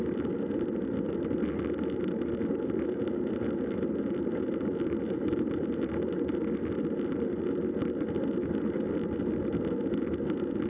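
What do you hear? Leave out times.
Steady, muffled rushing of wind and road noise on the microphone while riding a road bike, with no change through the stretch.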